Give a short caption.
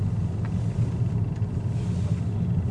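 Steady low rumble of a Mazda 3 Skyactiv X rolling slowly over airfield concrete, heard from inside the cabin: engine and tyre noise at low speed.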